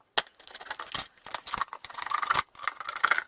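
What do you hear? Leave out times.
Utility knife cutting into a thin white plastic bottle: scraping and rasping of the blade through the plastic amid clicks and taps of handling.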